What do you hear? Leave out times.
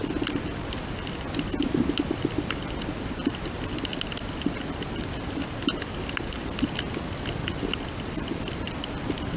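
Underwater coral-reef crackle: many sharp, irregular clicks from snapping shrimp over a steady low murmur of the water.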